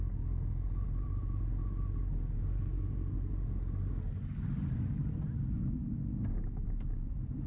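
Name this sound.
motorcycle engine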